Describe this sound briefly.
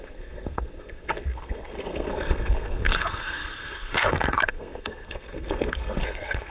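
Muffled underwater noise recorded by a GoPro in its housing: water moving and rumbling against the camera in the current.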